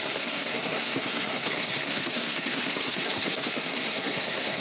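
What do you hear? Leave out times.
Teletype Model 33 ASR printing a BASIC program listing: a rapid, even clatter of the print mechanism striking character after character, over a steady hum.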